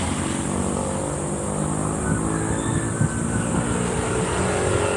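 Low, steady engine hum of a road vehicle that has just driven past on the road.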